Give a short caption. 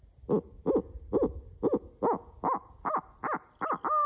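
Duct-taped wooden tube owl hooter blown in three phrases.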